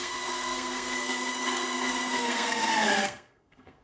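Cordless drill-driver motor running steadily under load, its pitch sagging slightly just before it stops about three seconds in.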